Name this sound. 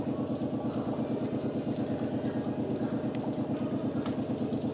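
grinder motor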